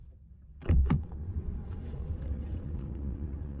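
Two sharp knocks a fraction of a second apart about a second in, then a steady low rumbling noise.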